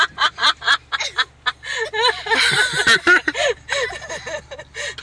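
People inside a car laughing in quick repeated bursts, high-pitched giggles and chuckles with no words.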